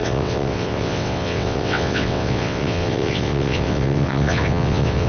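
Wooden spatula stirring boiled chickpeas through a thin, wet masala gravy in a kadai: soft wet squelching with scattered light ticks, the sharpest about four seconds in.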